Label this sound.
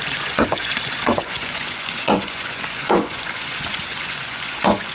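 knocking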